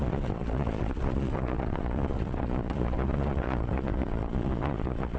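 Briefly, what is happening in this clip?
Steady, loud wind buffeting the microphone of a motorcycle on the move, over the low rumble of the ride.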